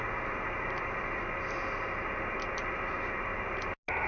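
Low, steady hiss with a few faint clicks in the second half.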